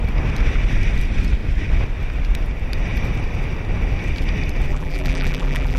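Dog scooter rolling over a dirt track behind two running dogs: a steady rumble of tyres on the ground, mixed with wind buffeting the microphone.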